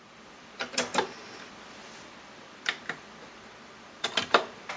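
Sharp mechanical clicks from the front-panel buttons and cassette mechanism of a Nakamichi LX-5 cassette deck being operated by hand: a cluster of three about a second in, two near three seconds, and a quick run of four just after four seconds.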